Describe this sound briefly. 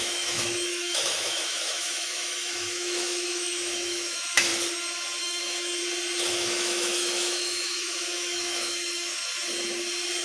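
A metal spoon scooping cooked rice from a large tray into a stainless-steel hotel pan, with soft scraping and a few sharp clinks of spoon on steel. Underneath is a steady machine hum with one constant tone.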